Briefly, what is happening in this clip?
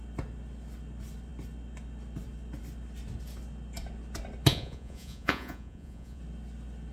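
Hands handling dough on a floured wooden countertop, with small ticks.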